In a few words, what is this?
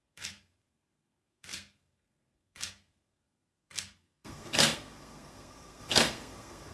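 camera shutter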